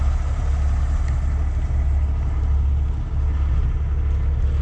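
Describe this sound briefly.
A heavy rotator tow truck's diesel engine running steadily with a deep, even rumble, driving the boom hydraulics while a semi tractor hangs from the boom.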